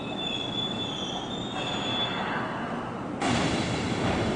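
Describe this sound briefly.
Seibu 6000 series electric train braking into a station.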